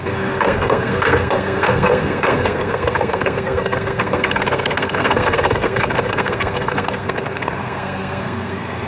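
Mechanical clicking from machinery, a couple of clicks a second at first, then faster and denser in the middle before thinning out near the end, over a steady faint hum and a thin high whine.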